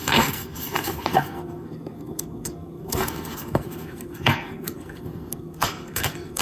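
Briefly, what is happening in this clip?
A deck of tarot cards shuffled by hand: irregular clicks and snaps of cards striking one another.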